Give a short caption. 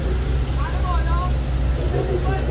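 Steady low engine rumble of a vehicle idling in a city street, with faint voices in the distance.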